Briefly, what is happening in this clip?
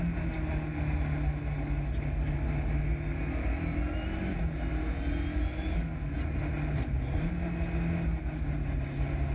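Lancia Delta Integrale Group A rally car's turbocharged 2.0-litre four-cylinder engine at full stage pace, its pitch rising and falling through repeated gear changes, lifts and re-accelerations.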